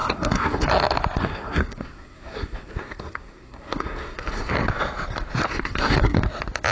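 Handling noise from a small action camera being gripped and turned by hand: irregular knocks, clicks and rubbing of fingers against the casing and microphone. The loudest knocks come near the end.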